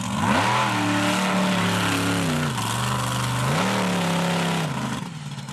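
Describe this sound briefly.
Monster truck engine revving hard again and again, its pitch climbing and falling as the truck drives over crushed cars.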